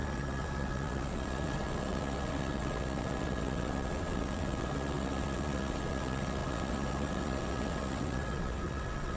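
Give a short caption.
Airbus H125 (AS350 B3) single-engine helicopter running, heard from inside the cockpit: a steady fast low rotor beat under a constant turbine whine.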